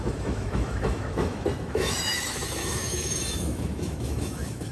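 Freight train of autorack cars rolling past close by: a steady heavy rumble of steel wheels on rail with knocks from the rail joints. About two seconds in, a high wheel squeal rises over it and fades a second or two later.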